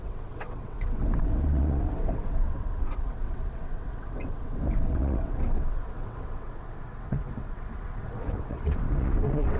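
Low steady rumble of a car engine running, with faint, indistinct voices over it and voices growing clearer near the end.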